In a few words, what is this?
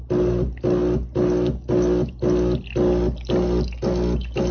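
espresso machine pump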